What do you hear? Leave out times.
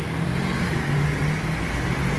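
A vehicle accelerating.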